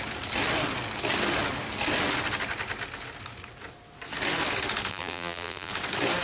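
Plastic K'nex siren rotor set spinning by hand, giving a rapid clicking rattle that swells and fades as it slows, then spun again about four seconds in with a faster, louder rattle.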